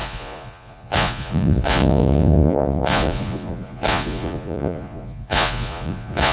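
Seven single rifle shots from a CZ 805 BREN, fired one at a time about a second apart, each followed by a short echo, over a low rumble of wind.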